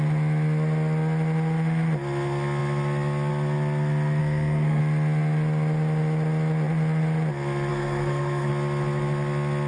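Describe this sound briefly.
Sport motorcycle's engine pulling hard at high revs, its pitch climbing under acceleration and dropping abruptly at about five gear changes.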